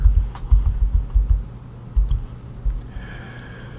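Computer keyboard typing a short word: a quick run of light keystrokes through the first couple of seconds, then a tap or two near three seconds.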